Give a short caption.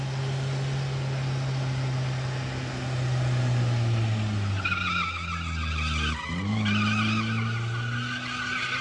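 Holden Rodeo ute doing a burnout: engine held at high revs with the rear tyres spinning and squealing on the pad.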